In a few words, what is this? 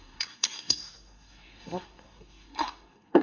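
engine plate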